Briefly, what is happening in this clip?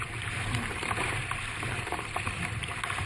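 Surfski being paddled downwind through rough sea: a steady rush of water and wind, broken by frequent sharp splashes of paddle strokes and spray close by.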